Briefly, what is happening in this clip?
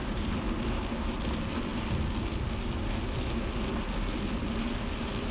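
Wind rushing over a handlebar-mounted action camera on a moving bicycle, a steady low roar, with the hum of car traffic in the lanes alongside.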